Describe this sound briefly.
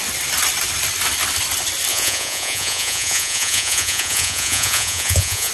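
Several battery-powered Plarail toy trains running at once on plastic track: a steady rattling clatter of small motors and plastic wheels over track joints, with many small clicks and knocks as cars bump, derail and topple.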